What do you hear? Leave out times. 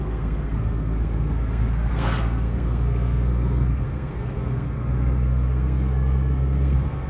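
Steady low rumble of a car driving at road speed, heard from the moving car.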